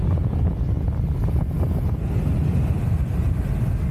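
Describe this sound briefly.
Airflow buffeting the camera microphone during a fast speedflying glide: a loud, steady low wind rumble.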